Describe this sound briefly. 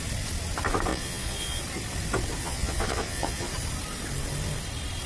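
A few light metallic clinks and knocks as the clutch drum and parts of an old-model Royal Enfield Bullet clutch are handled and seated on the shaft.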